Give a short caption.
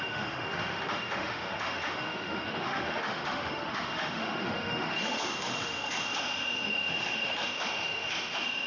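Passenger coaches rolling past close by, their wheels clattering irregularly over rail joints.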